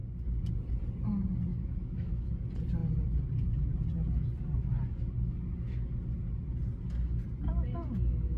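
A steady low rumble, with faint murmured voices a few times.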